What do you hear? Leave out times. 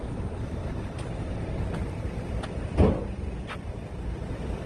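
Wind buffeting the microphone, an uneven low noise.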